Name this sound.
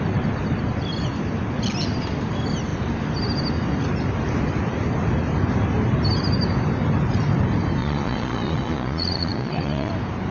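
bird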